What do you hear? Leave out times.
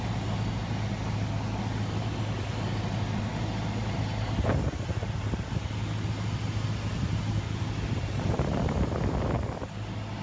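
Light airplane's piston engine and propeller droning steadily, heard inside the cabin, with a constant low hum.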